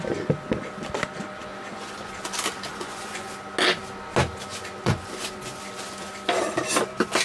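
Cling film being pulled off its roll and wrapped around a block of cookie dough on a countertop: light rustling and crinkling of the plastic, thicker near the end, with three sharp knocks on the counter about three and a half to five and a half seconds in.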